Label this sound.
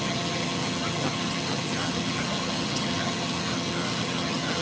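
aquarium pump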